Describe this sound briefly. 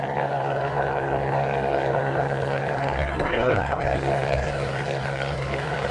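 Aircraft propulsion running with a steady low hum and a high whine.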